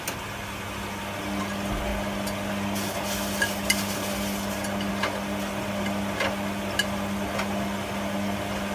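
Hotpoint Aquarius Extra WMA46P washing machine in its rinse stage, its drum motor turning the wet load with a steady hum that starts about one and a half seconds in and stops shortly before the end. Water sloshes and the load clicks and splashes against the drum.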